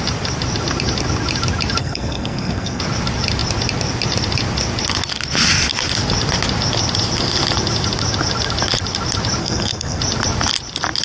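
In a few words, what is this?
clicks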